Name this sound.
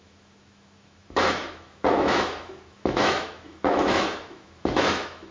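vinyl record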